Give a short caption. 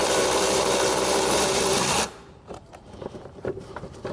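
Cordless power ratchet spinning out a 13 mm bolt through a long socket extension.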